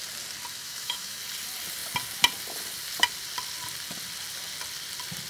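Sliced beef kidney sizzling on a hot grill pan, a steady hiss. Several sharp, ringing clinks of tableware cut through it, the loudest about two and a half and three seconds in.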